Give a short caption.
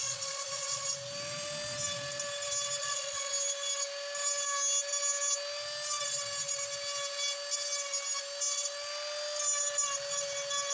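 Handheld rotary tool running at a steady high whine while its bit grinds into hard ebony wood.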